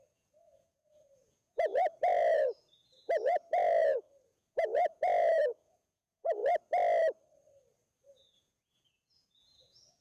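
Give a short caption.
Spotted dove (tekukur) lure call: a recorded dove cooing in loud, distorted pairs of coos, with softer coos between them. Faint chirps of other small birds can also be heard.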